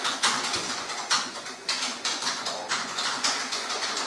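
Scattered light taps and clicks at an irregular pace, a few each second.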